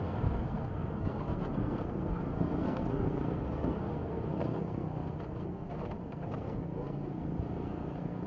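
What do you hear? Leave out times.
Motorcycle engine pulling as the bike accelerates.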